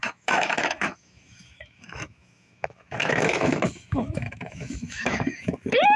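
Hard plastic toy pieces clattering and clicking as they are handled and set into a toy house, with rustling from handling. Near the end a high-pitched squeal rises and then holds.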